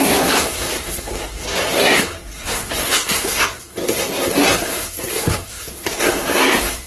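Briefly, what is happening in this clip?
Shoes and their packaging being handled by hand: irregular rustling and rubbing with small clicks and a few sharper knocks.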